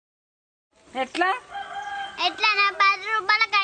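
About a second of dead silence, then a rooster crowing loudly, with a long held, rough-edged call near the end.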